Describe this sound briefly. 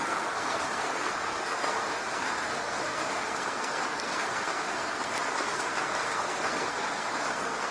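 Steady rain falling on a garage roof: a dense, even patter of drops that does not let up.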